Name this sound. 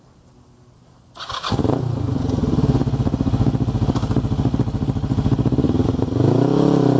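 motorcycle engine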